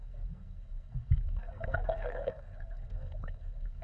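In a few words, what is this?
water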